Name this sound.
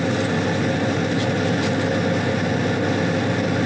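hum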